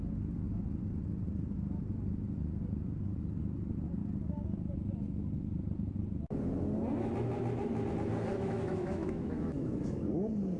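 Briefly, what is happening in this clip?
Motorcycle riding noise.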